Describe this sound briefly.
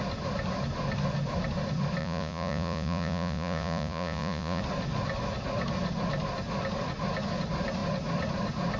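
Steam locomotive No. 92.2271, a 1919 Krauss engine, running steadily along the line with its train, giving a continuous even running noise with no speech.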